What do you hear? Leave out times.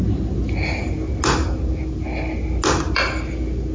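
Inside an Otis elevator car.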